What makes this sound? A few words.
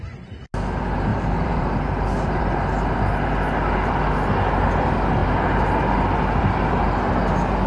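traffic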